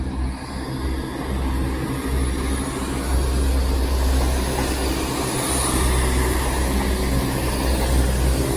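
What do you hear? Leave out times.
ScotRail Class 170 Turbostar diesel multiple unit, coupled to a Class 158, pulling out past at low speed. Its underfloor diesel engines give a steady deep rumble.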